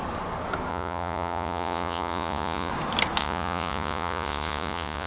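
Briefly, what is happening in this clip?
Steady low vehicle rumble, with a few light clicks and knocks scattered through it.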